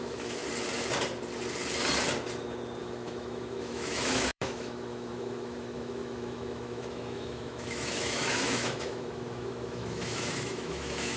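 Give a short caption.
Juki industrial straight-stitch sewing machine stitching horsehair braid onto sheer tulle in a few short runs, over a steady hum, with the fabric rustling as it is guided.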